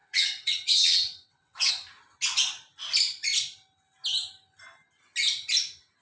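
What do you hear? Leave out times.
Caged lovebirds chattering: rapid runs of shrill chirps and squawks, almost unbroken, with short pauses.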